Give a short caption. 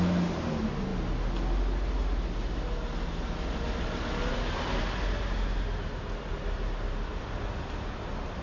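Street traffic: a steady low rumble of cars.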